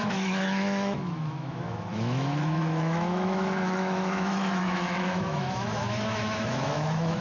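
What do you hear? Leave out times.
Four-cylinder cars racing on a dirt track, their engines held at high revs.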